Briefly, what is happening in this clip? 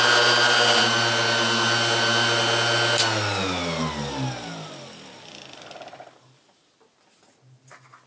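RYOBI RSE-1250 random-orbit polisher with a buffing pad, polishing a lacquered guitar neck.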